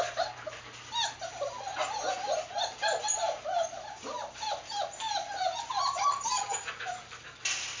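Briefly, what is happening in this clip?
Four-week-old German Shepherd puppies whimpering and whining: a rapid, near-unbroken string of short, high cries, each sliding down in pitch.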